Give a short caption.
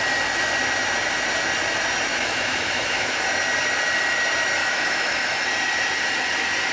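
Handheld heat gun running steadily. Its air rushes evenly under a high, steady motor whine.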